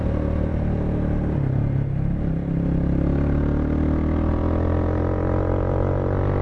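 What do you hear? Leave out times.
Motorcycle engine running while riding along, its note rising and falling with the throttle.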